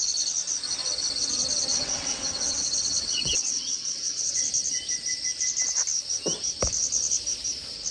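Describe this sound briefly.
Insects chirping in a steady high-pitched chorus of rapid, even pulses, with scattered rustles and soft knocks throughout.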